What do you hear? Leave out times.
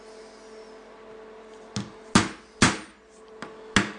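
A hammer striking a punch held on a flat board, marking hole positions for drilling.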